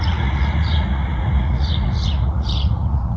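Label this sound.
breathing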